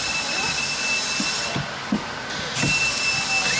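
Steady background hiss with a thin high whine, dropping out for about a second midway, and a few light knocks and bumps as hands work at clamps and wiring under a boat's bench seat.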